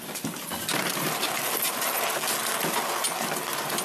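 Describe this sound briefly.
A Black & Decker battery lawn mower, switched off, being pushed along so that its plastic wheels and deck rattle over concrete and brick pavers, a steady clattering full of small clicks and knocks.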